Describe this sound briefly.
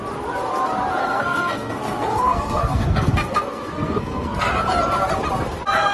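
A house full of chickens clucking, many overlapping calls at once: the flock is stirred up by a person moving close among them.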